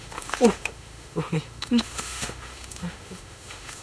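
Several short vocal sounds, the first and loudest falling in pitch, with scrapes and knocks of a metal bar digging into dry, cracked mud.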